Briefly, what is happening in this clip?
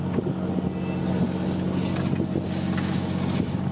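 Fishing boat's engine running with a steady, even hum. A few short, light knocks are heard over it as boxes of fish are handled.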